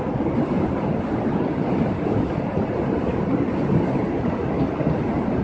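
Shallow, rocky mountain river flowing fast over stones: a steady, even rush of water.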